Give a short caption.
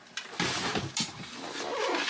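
Water rushing out of a 50-gallon electric water heater's drain valve into a garden hose as the tank is drained.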